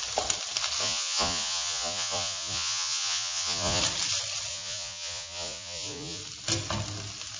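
Onion, sliced black olives and mashed boiled potato sizzling in oil in a nonstick frying pan over a high gas flame, with a wooden spoon scraping and tapping against the pan as the food is stirred. One louder knock comes near the end.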